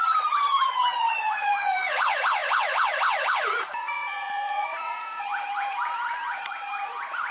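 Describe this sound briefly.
Several fire engine sirens sounding together as a salute to the new truck.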